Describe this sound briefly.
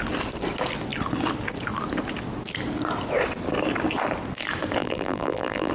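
A person eating, with irregular crisp crunches from biting and chewing toasted bruschetta bread mixed with chewing.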